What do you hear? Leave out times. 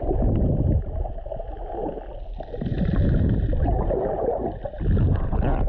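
Muffled underwater sound picked up by a submerged camera: irregular swells of water sloshing and gurgling. A higher whining hum fades in and out several times.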